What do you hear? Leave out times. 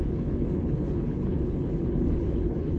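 Car driving on an asphalt road, heard from inside the cabin.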